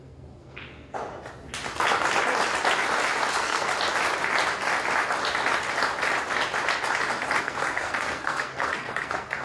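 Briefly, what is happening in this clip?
A few sharp clicks of carom billiard balls striking.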